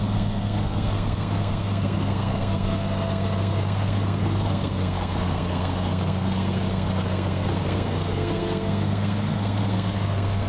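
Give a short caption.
Fiat-Hitachi FH200 tracked excavator's diesel engine running steadily as the boom, arm and bucket are worked.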